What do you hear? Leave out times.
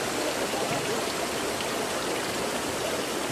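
Steady rush of running water.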